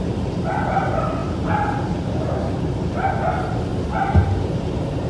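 A dog barking: five short barks at uneven intervals, with a soft thump near the middle.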